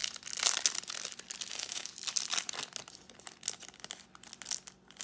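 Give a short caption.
Thin clear plastic wrapper on a pack of baseball cards crinkling in irregular crackles as fingers pick at it and peel it open.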